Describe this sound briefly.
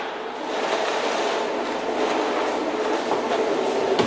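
Shipboard crane machinery running with a steady hum while hoisting a load of frozen tuna.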